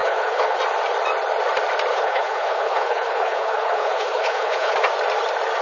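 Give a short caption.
JCB 3DX backhoe loader's diesel engine running steadily as it works its bucket, with irregular knocks as earth and stones are dug and dropped into a tractor's trolley.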